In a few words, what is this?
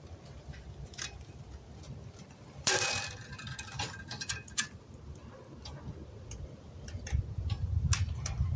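footsteps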